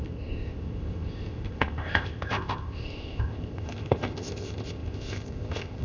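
Plastic-wrapped decor items being handled on a store shelf: scattered light clicks and clinks as hard pieces knock against each other and the shelf bin, over a steady low background hum.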